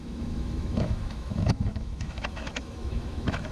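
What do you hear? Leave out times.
Steady low outdoor rumble with several short, sharp clicks and knocks scattered through.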